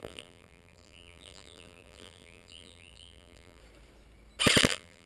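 Birds chirping, then about four and a half seconds in a short, very loud burst of several rapid shots from a G&G CM16 Raider DST airsoft electric rifle fired right at the microphone.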